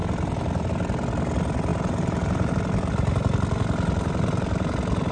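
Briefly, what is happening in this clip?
1925 Caille Pennant 2¾-horsepower opposed-twin outboard motor running steadily under way, pushing a small boat.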